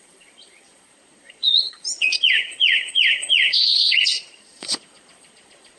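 A bird singing a quick run of repeated downward-slurred chirps for about three seconds, followed by a single sharp click.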